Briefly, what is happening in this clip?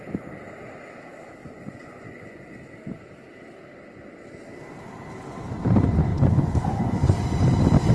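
A freight train's wagons roll away on the rails, fading.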